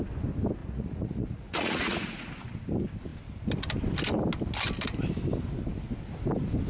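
A single shot from a bolt-action Savage Axis 2 Precision rifle in .270 Winchester with a muzzle brake, a bit over a second in, with a short ringing decay. About two seconds later comes a quick run of sharp metallic clicks as the bolt is worked, over steady wind noise on the microphone.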